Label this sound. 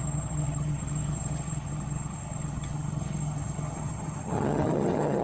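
insects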